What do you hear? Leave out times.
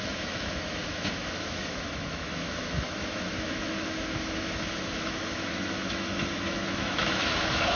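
Heavy diesel construction machinery running, its engine note shifting under work.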